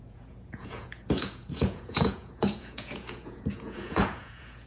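A metal dough scoop clicking and knocking against the pots: a series of sharp, separate metallic clicks, the loudest near the end.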